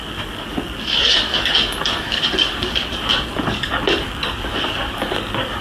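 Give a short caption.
Dogs scuffling over a plush toy, their claws clicking and pattering on the wooden floor and rug, with a few sharper taps scattered through.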